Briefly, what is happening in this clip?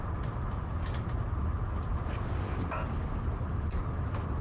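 Scattered light clicks and ticks of hands and fittings working a motorcycle's clutch cable adjuster, about a dozen in all, over a steady low background hum.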